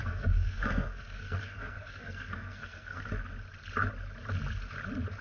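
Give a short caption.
Wind buffeting the microphone over open water, an uneven low rumble that rises and falls in gusts.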